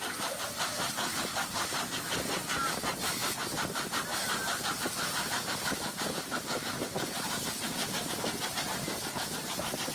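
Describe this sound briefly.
Two steam locomotives working at speed side by side, the C36 class 4-6-0 3642 on the adjacent track and 3016 at the head of the train: rapid exhaust beats over a steady hiss of steam and the clatter of wheels on rail.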